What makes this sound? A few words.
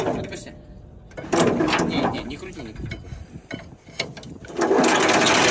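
anchor chain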